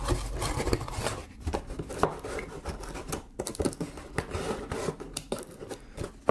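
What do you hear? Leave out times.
Small cardboard box being folded shut by hand: flaps creasing, tabs tucked and cardboard rubbing.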